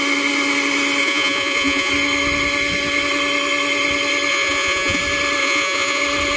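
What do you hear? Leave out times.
Small 12-volt air blower motor for a tote hot tub's bubbler running with a steady, noisy electric hum. No bubbles are coming up through the water, a fault the owner has yet to track down.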